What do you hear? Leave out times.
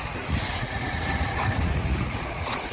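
Water spraying from a garden-hose spray wand onto glass solar panels, rinsing off soap: a steady hiss of spray.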